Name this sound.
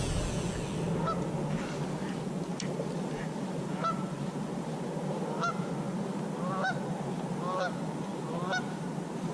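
goose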